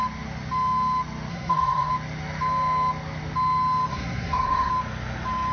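Reversing alarm of a JCB ride-on tandem roller beeping in a steady rhythm, about one half-second beep a second, over the roller's engine running steadily as it compacts the slag surface.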